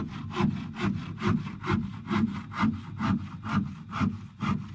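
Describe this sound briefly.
Hand saw cutting through wood in quick, even back-and-forth strokes.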